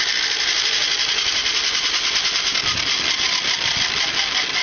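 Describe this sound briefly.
Electric RC helicopter on the ground after landing, its motor whining and rotor blades chopping as they spin down.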